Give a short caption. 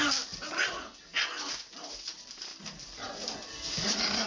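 Two poodle puppies growling and yapping in short bursts as they play-fight.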